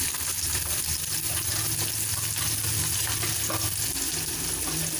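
Chopped onions sizzling in hot oil with cumin seeds in an aluminium pan: a steady hiss with a few faint clicks.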